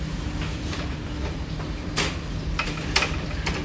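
Metal-framed mosaic tile sample panels swung on a showroom display rack, giving a few sharp knocks and clatters, the loudest about halfway through, over a steady low hum.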